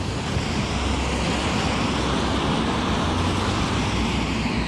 Sound effects > Vehicles
Car driving 5
engine, hervanta, outdoor, road